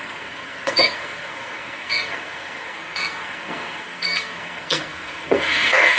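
Treadmill console beeping four times, about a second apart, then a few knocks, the loudest about five and a half seconds in, and the treadmill belt motor starting with a steady hiss.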